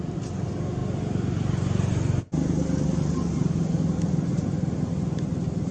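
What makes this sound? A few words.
background noise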